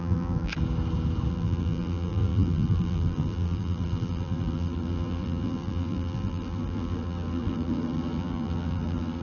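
A steady low mechanical hum made of several fixed tones, with a faint higher hiss joining about half a second in.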